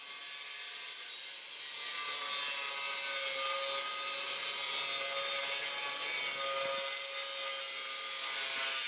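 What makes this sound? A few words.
angle grinder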